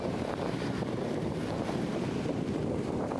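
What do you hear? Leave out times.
Wind buffeting the camera microphone, a steady, loud low rumble, over small waves lapping at the shoreline.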